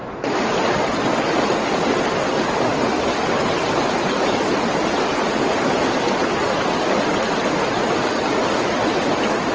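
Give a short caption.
Shallow creek running over rocks, a steady rush of water.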